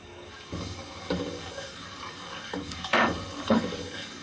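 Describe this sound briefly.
A ladle stirring sugar into milk in a metal cooking pot, with a few light knocks of the ladle against the pot.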